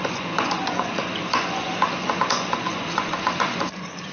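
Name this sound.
liquid pouring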